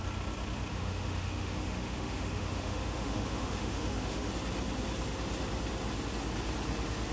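Double-drum multicrop thresher running steadily under its driving engine: a continuous low drone with a rapid, even pulsing and a rushing noise above it.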